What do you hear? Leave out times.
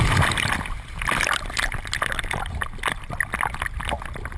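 Muffled water sloshing and rustling as a dog wades at a river's edge and walks out onto a pebbly bank, heard through a waterproof camera housing strapped to its back, with a steady low rumble throughout.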